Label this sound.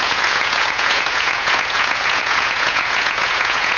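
applause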